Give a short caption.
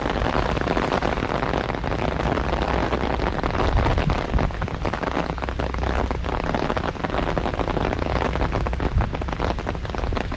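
Steady rain falling, with a dense patter of close drops.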